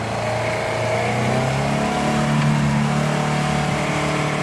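Off-road truck's engine revving hard under load as it churns through swamp mud, the pitch climbing over the first couple of seconds and then held high. Its wheels spin in the mud with only the front-wheel drive working.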